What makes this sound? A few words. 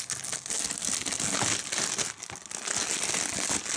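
plastic wrap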